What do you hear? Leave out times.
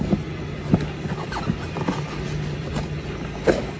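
Cloth dust bag rustling and being handled as a boot is pulled out of it, with a few sharp knocks from the boot and box. A steady low hum runs under it for part of the time.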